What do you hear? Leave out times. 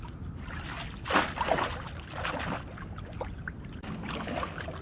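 Barefoot wading through shallow muddy water.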